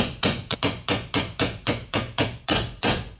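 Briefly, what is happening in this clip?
Hand work on a rusty cast-iron drill stand. A couple of sharp metal knocks come first.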